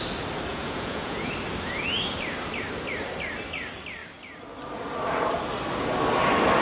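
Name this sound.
grosbeak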